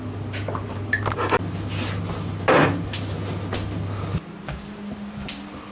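A drinking glass set down on a kitchen worktop with one loud knock about two and a half seconds in, among lighter knocks and clicks of kitchen handling.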